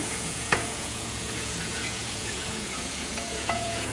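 A steel ladle stirring a large aluminium pot of rice and meat cooking over a gas burner, with a steady sizzle. There is one sharp knock of the ladle on the pot just under a second in.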